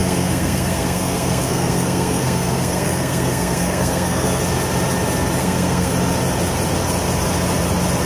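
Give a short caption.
Kubota rice combine harvester's diesel engine running steadily, an even, unchanging drone heard from on board the machine.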